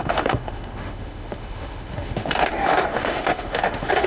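Cardboard box flaps being pulled open and handled, scraping and rustling, with a few sharp knocks in the first half-second and louder rustling after the midpoint.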